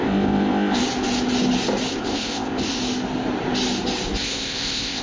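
Paint spray gun hissing in repeated bursts as the trigger is pulled and released, several times over, with a faint low hum underneath.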